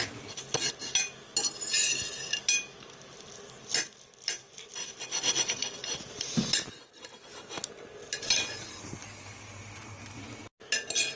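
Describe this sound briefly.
A table knife and fork on a ceramic plate, sawing through crisp fried toast. Scraping strokes mixed with sharp clinks of metal on the plate, in irregular bursts through most of the stretch.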